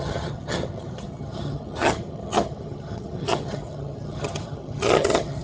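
A large kitchen knife cutting into the rind of a whole watermelon: several short, irregularly spaced cutting strokes, with a quicker run of them near the end.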